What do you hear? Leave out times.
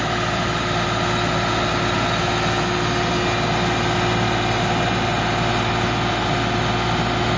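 New Holland LS160 skid steer loader's engine idling steadily.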